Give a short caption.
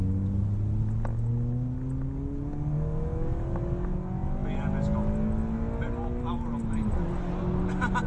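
Cabin sound of a Honda Civic Type R's 2.0-litre four-cylinder K20 engine under hard acceleration.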